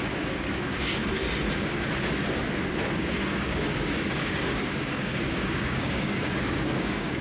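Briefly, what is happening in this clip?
Double-stack container wagons of a freight train rolling past: a steady rumble and clatter of steel wheels on rail, with a continual clickety-clack of wheels over the track.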